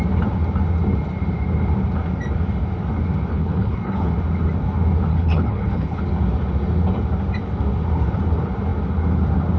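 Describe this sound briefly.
Steady running noise heard inside a car of an E6-series Akita Shinkansen train cruising along: a low, even rumble of the wheels on the track.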